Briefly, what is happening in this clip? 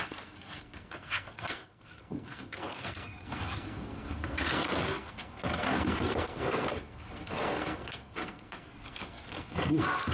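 Plastic laptop casing being handled: scattered sharp clicks, knocks and rubbing as the Lenovo B575e's chassis is turned over and its lid and palm rest are moved on a wooden bench.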